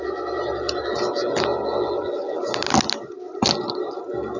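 Steady room hum with a few sharp clicks and knocks: a short, loud clatter about two and a half seconds in, then single knocks about a second later and near the end.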